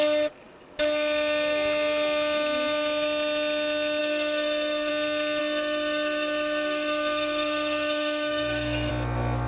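Gaggia Velasca super-automatic espresso machine's vibratory pump brewing an espresso lungo: a half-second pre-infusion pulse, a brief pause, then a steady buzzing hum as the coffee runs into the cup. A deeper hum joins near the end.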